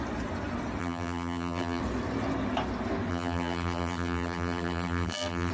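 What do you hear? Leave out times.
A serving spoon knocking lightly against a pot and plate as food is spooned out: five short clinks.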